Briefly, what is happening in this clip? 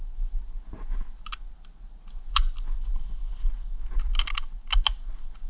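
A few sharp clicks and light knocks as a shotgun is handled and leaned against a tree trunk.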